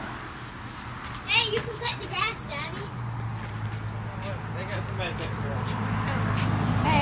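Short child vocal sounds in the first few seconds and again near the end, over faint clicks and a low steady hum that slowly grows louder through the second half.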